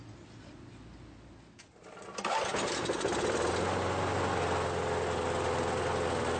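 Briggs & Stratton 158cc single-cylinder lawn mower engine pull-started after three primer squirts, catching on the first pull about two seconds in and then running steadily.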